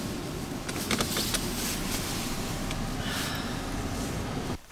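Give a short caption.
Car running, heard from inside the cabin: a steady low rumble of engine and road noise, with a few light clicks.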